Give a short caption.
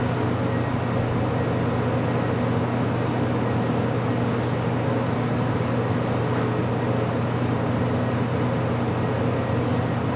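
Steady mechanical hum with a deep drone and fainter higher tones above it, even in level.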